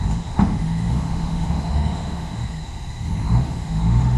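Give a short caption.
A four-wheel drive's engine working at low speed as it crawls over creek-bed boulders.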